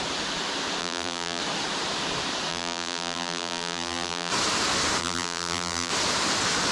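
Steady rush of a small waterfall and creek water spilling over rock, with no distinct events. About four and a half seconds in it suddenly becomes louder and hissier.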